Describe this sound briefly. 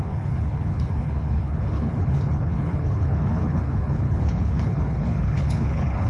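Tram running along its track, heard from the driver's cab.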